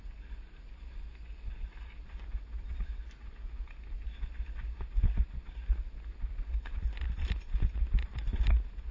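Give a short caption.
Mountain bike riding fast down a bumpy dirt trail: wind buffets the microphone with a steady low rumble, and the bike rattles and knocks over the bumps.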